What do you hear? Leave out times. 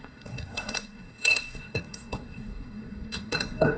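A wire whisk beating batter in a glass bowl: its wires clink and tick against the glass in quick, irregular strokes, each with a short ringing note.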